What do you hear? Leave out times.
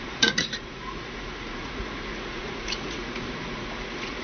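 Metal spoon tapping a raw egg to crack its shell.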